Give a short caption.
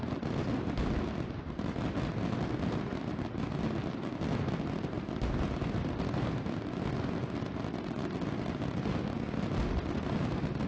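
Aerial fireworks shells bursting in a dense barrage, the rapid, overlapping bangs merging into a near-continuous rumble.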